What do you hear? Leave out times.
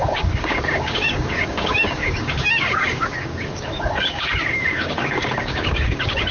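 Prairie chickens calling during their mating display.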